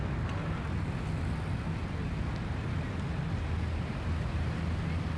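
Steady low rumble of wind on the microphones and rolling noise while riding a bicycle, with no distinct events.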